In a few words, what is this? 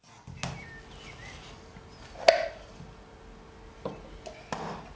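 food chopper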